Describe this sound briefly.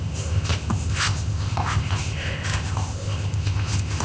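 Raw fish steaks being handled and laid into a plastic container: soft handling noises and scattered light taps and clicks against the plastic.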